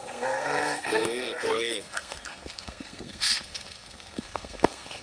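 A man calling a dog by name, “Puy, puy”, in a drawn-out voice. About three seconds in comes a single short, sharp noisy sound, followed by a few light clicks and taps.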